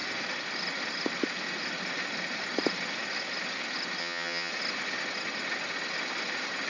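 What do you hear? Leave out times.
Summer night ambience: a steady hiss with insects chirping in a regular high pulse.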